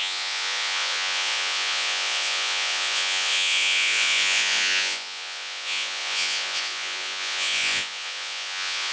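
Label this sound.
power drill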